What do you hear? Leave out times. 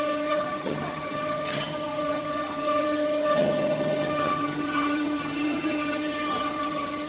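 4-axis CNC wood router at work: the spindle gives a steady high whine with overtones, over the rasping noise of the bit cutting wood.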